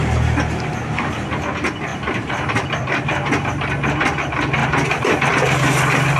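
S1115 single-cylinder diesel engine running steadily, with a rapid, even beat of firing strokes over a low hum.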